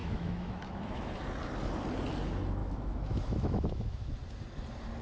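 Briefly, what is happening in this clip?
Wind buffeting an action camera's microphone during a fast road-bike descent: a loud, steady, low rushing, with a few short knocks.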